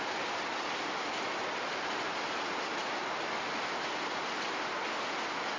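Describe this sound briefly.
New York City subway train running over the Williamsburg Bridge tracks: a loud, steady rush of wheels on the rails.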